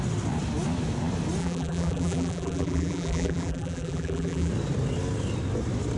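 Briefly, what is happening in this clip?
Many supermoto and dirt-bike engines running together at idle, with throttles blipped over the top.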